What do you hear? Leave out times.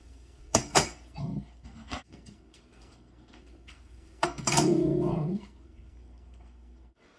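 Shetland sheepdog puppy growling in three bursts, each starting sharply.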